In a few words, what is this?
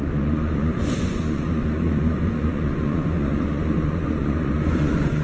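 locomotive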